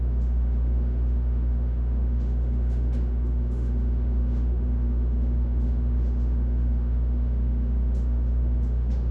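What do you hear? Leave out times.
Steady low mechanical hum, unchanging throughout, with faint small clicks now and then.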